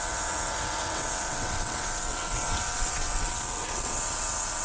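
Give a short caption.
Small battery-operated airbrush running steadily, its little motor buzzing with a high hiss of air as it blows wet white acrylic paint across a canvas.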